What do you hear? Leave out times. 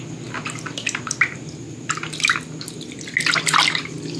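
Wet hands rubbing and turning a bar of Sehat red soap in a basin of water, without a sponge.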